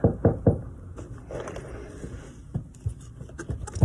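Knocking on a hard surface, in imitation of a knock on a door: four quick knocks within the first second, then a few fainter taps.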